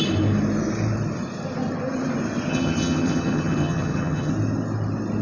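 Steady low engine hum with background traffic noise, and a short high-pitched tone right at the start.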